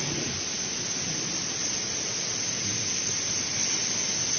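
Steady hiss, strongest in the upper range, growing slightly louder over the few seconds.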